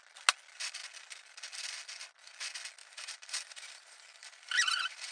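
Silicone spatula spreading and smoothing whipped cream over a sponge cake layer: faint soft scraping and rubbing, with a sharp click about half a second in and a few short high squeaks near the end.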